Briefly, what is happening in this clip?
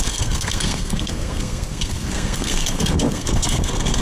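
Mountain bike ridden along a dirt trail: tyres running over the ground and the bike rattling and knocking over bumps, with wind buffeting the action camera's microphone.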